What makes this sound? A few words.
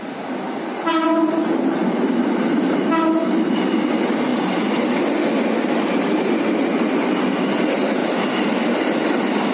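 train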